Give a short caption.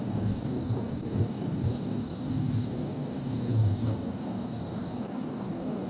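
Insects trilling faintly.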